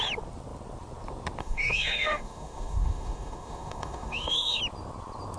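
Ospreys at the nest giving three short, high whistled calls, each about half a second and bending up then down in pitch, spaced a couple of seconds apart, over a steady background hiss.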